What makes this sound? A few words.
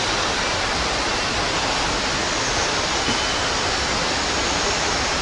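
ambient noise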